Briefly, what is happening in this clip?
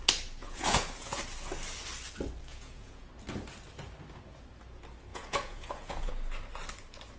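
Plastic shrink wrap being slit with a utility knife and torn off cardboard trading-card boxes, in irregular crinkling and tearing strokes, with the cardboard boxes being opened and handled.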